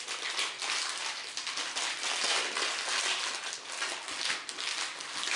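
Clear plastic bag around a Stollen loaf being pulled open and crumpled by hand, a dense, irregular crackle of crinkling plastic.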